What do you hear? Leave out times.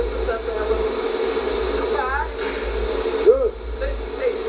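Indistinct voices talking over a steady hum and low rumble of factory machinery.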